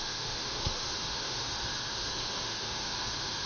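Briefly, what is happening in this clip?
High-pressure sewer jetter running steadily, its engine-driven pump going under a continuous hiss as the jetting hose works inside the drain.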